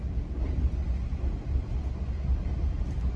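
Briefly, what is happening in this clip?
GO Transit commuter train's horn sounding the grade-crossing signal, two long blasts, a short one and a long one, each a chord of several tones. Under it the train runs on the rails with a steady rumble.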